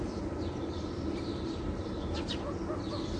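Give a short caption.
Small birds chirping, many short high chirps scattered throughout, over a steady low mechanical hum.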